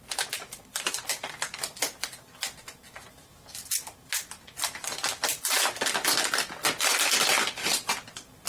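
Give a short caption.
Crinkling and crackling of a metallized anti-static foil bag being handled and opened.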